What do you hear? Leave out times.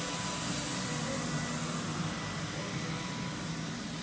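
Steady whooshing drone of an electric motor moving air, with faint high whine tones and a low hum held underneath.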